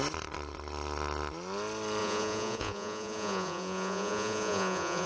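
Exhaust of a Stage 2 tuned VW Golf 8 R's turbocharged four-cylinder, with a decat downpipe and Milltek system, heard close to the tailpipes while driving hard. The note climbs sharply at the start, drops about one and a half seconds in at a gear change, then holds fairly steady with slight rises and dips.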